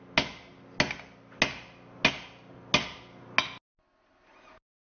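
Hand hammer striking the red-hot end of a steel pipe held in a notch of a block, forging it into a cone: six blows about two-thirds of a second apart, each ringing briefly, then the hammering stops abruptly.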